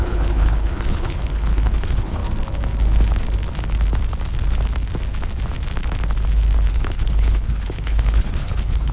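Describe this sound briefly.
A fire burning: a steady low rumble with many small crackles and pops.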